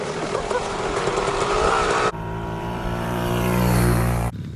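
Dirt bike engines in two cuts. First comes a mud-caked bike's engine under a noisy mix. About two seconds in, a small dirt bike's engine takes over, running at a nearly steady pitch and growing louder before it cuts off abruptly near the end.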